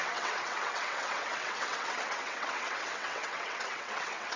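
Audience applauding steadily, easing slightly and then cutting off abruptly at the end.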